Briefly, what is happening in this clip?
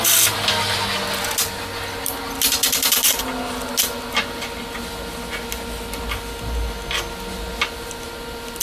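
A hand screwdriver drives short wood screws through a metal motor bracket into a wooden 2x4. There are irregular clicks, short scrapes and metallic clinks of the tool, screws and bracket, with pauses between them.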